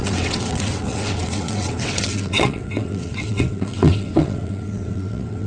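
A hand mixing and kneading gram flour dough in a stainless steel bowl: a soft rustle of the crumbly flour mixture, then a handful of sharp knocks against the bowl between about two and a half and four seconds in. A low steady hum runs underneath.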